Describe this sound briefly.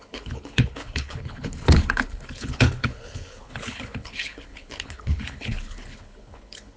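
Eating sounds: loud, irregular crunching and chewing, starting with a bite of raw cucumber, with wet smacks and clicks from the mouth and from fingers mixing rice and curry on a steel plate.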